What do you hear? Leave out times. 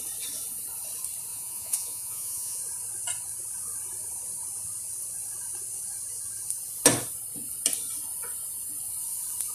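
Metal perforated skimmer clinking and scraping against a cooking pot and a glass baking dish while rice is scooped across, with scattered sharp knocks.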